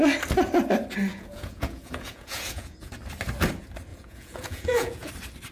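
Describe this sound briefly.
Two dogs nosing at the holes of a false door board to get a treat: snuffling with irregular knocks and bumps as their muzzles push against the board.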